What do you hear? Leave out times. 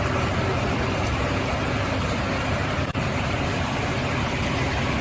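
Blue Rolls-Royce Cullinan SUV moving at walking pace: a steady rushing noise over a low engine hum.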